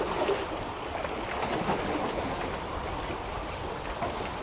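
Steady outdoor sea ambience: wash of the sea and wind noise, with a few faint small clicks.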